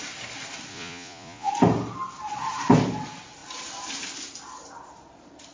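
Folded paper slips rustling as a hand stirs through them in a plastic bucket for a prize draw. Two sharp knocks come about a second apart, with a brief thin high tone between them.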